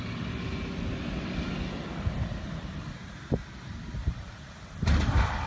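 Wind rumble on the microphone over the quiet engine note of a single-engine biplane on its landing approach, engine at idle. About four and a half seconds in, a sudden loud burst of noise as the aircraft strikes the ground short of the runway and tips onto its nose.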